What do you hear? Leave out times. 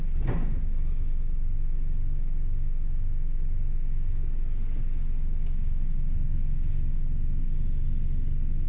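ER2 electric multiple-unit train running.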